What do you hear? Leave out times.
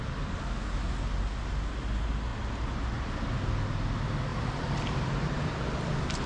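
City street traffic: motor vehicles running and passing close by.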